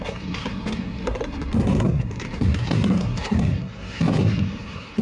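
Fireworks display: shells going off in a string of low booms, the loudest a little after four seconds in, amid many sharp crackling pops.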